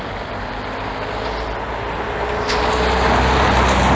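A car approaching on the street, its engine hum and tyre noise growing steadily louder as it comes close near the end. A brief sharp click sounds about two-thirds of the way in.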